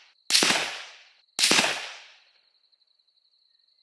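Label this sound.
rifle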